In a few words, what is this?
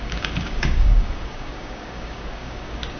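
keyboard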